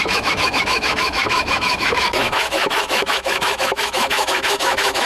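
Hand saw cutting through a mossy log in quick, even strokes, the teeth rasping through the wood. It stops abruptly near the end.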